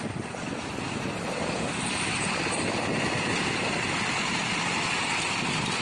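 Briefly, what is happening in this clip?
Heavy diesel lorries, one a Tata, driving past on a highway one after another.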